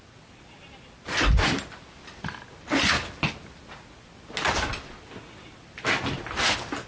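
A cat meowing, several short cries about a second or so apart.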